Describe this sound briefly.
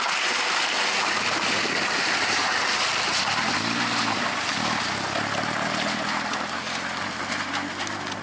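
Peugeot 205 rally car driven hard on a wet gravel track.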